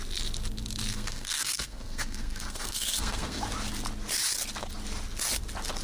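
The hook-and-loop strap of a Rhino Rescue windlass tourniquet is pulled tight around a forearm and pressed down, in four short bursts of fabric rasping.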